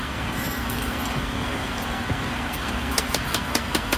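Power hammer striking rapid blows, about six a second, on a piece of round stock laid across a red-hot knife blank, fullering in the finger choil. The blows start about two and a half seconds in, over a steady low hum.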